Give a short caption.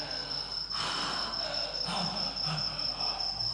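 A steady, high-pitched insect trill over a faint low hum.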